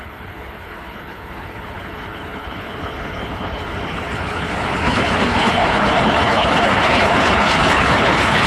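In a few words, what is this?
freight train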